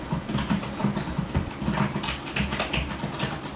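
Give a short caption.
Typing on a computer keyboard: runs of quick key clicks.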